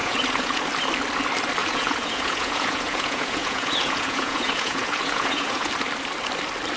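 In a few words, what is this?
noise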